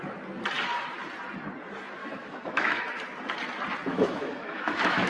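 Ice hockey rink sounds during play: skates scraping the ice under a few sharp knocks of sticks and puck, about half a second in and again about two and a half seconds in, with faint voices.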